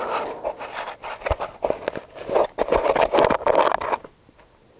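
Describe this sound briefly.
Handling noise from a GoPro camera being carried and moved about: scraping and rubbing against its housing, with a few sharp knocks.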